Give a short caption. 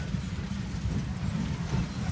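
Light engine consist of GE diesel-electric locomotives rolling slowly past, their engines running with a steady deep rumble. Wheels clicking over the rails now and then.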